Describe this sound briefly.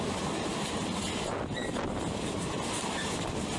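A Takargo Vossloh Euro 4000 diesel locomotive passes close by.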